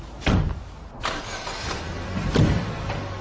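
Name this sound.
car door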